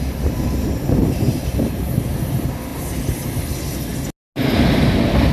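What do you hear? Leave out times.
Freight train of autorack cars rolling past below, a steady rumble of wheels on rails.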